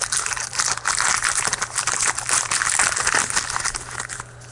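Foil trading-card pack being torn open and crinkled by hand: a dense crackling that is loudest about three seconds in and dies away near the end.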